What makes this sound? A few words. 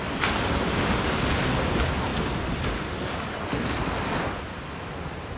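ocean waves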